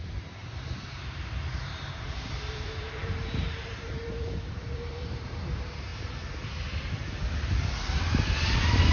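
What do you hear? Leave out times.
Boeing 777's two turbofan jet engines spooling up for takeoff.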